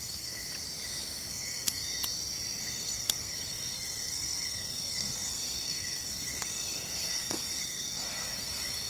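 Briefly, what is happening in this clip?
Night insect chorus of crickets.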